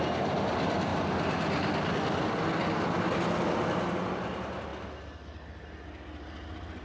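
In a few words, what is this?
diesel locomotive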